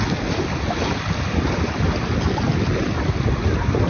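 Gusty wind buffeting the microphone: a loud, uneven low rumble that swells and dips, over a steady hiss.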